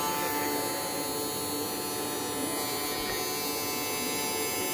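High-speed electric milling spindle on a Fanuc R-2000iC robot arm routing a slot in a wooden beam: a steady whine with a hum, running unbroken.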